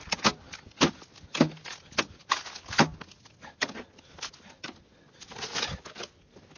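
Irregular clicks, knocks and light clattering of small junk items being picked up and handled while sorting scrap, a quick knock every fraction of a second.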